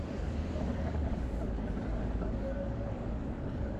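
Tram running across a street junction on its rails: a steady rumble, with a thin tone that comes and goes near the end.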